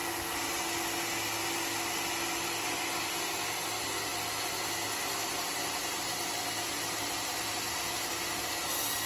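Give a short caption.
Homemade band sawmill running steadily, its blade cutting lengthwise through a large flood-soaked, rotting wadang log.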